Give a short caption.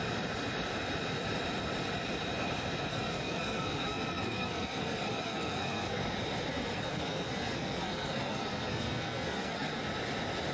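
Jet aircraft engines idling: a steady roar with high, steady whining tones.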